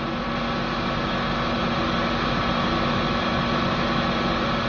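Steady whir of a small electric motor or fan, with a hum of several steady tones, growing slightly louder.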